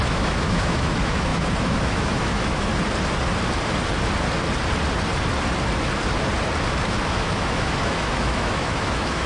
Andrzeja Kmicica, Wrocław, Poland - Thunderstorm Over Wroclaw
Thunderstorm Recorded over Wroclaw; recorded using Zoom H3-VR sitting on a window sill, hastily put there before the storm left! A good hour or so of recording, sadly clipped in places due to the volume of the storm. Distant sound of kestrels, and city ambience.